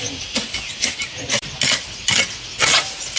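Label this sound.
hoe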